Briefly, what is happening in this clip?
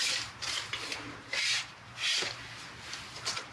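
Tape measure handled against a drywall wall.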